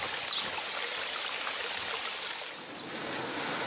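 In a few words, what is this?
water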